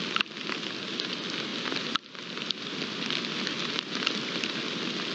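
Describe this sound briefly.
Steady rain falling: a dense hiss of drops with many small ticks of drops landing close by. It dips briefly a few times.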